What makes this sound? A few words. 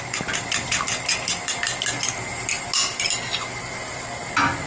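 whisking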